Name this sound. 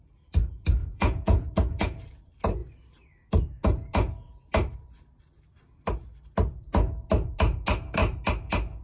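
hammer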